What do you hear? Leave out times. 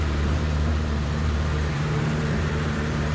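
A vehicle's engine running steadily with a constant low hum, under continuous road and wind noise, as heard riding along in the vehicle.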